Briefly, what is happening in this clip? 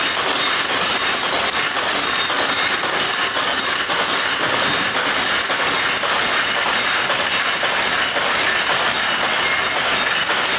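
Barbed wire and fence-wire making machinery running: a steady, fast metallic clatter that never pauses.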